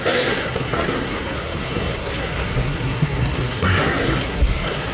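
Insects chirping in the grass: a high, faint chirp repeating steadily about two to three times a second.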